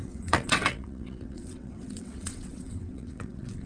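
A few light clicks and taps as gloved fingers press the battery cable's connector onto a MacBook Air's logic board, the loudest about half a second in, over a steady low hum.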